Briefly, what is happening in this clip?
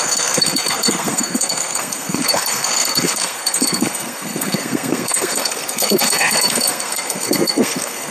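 Irregular knocks, rustles and handling noise as a hooked blue catfish is reeled in and scooped up in a landing net at the water's edge. Under it runs a steady, high, pulsing chorus of night insects.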